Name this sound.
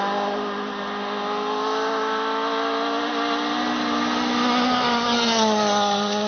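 rally car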